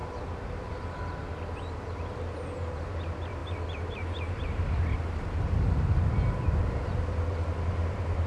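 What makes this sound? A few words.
diesel locomotive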